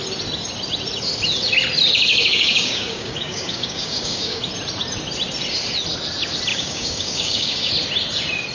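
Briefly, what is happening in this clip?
Nature-ambience soundtrack of birds chirping and calling over a steady high hiss.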